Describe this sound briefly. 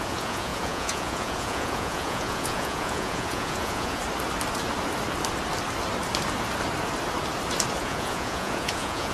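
Steady rain falling, an even hiss with individual drops ticking sharply here and there.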